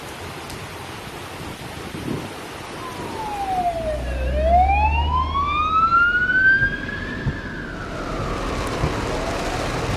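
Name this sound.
siren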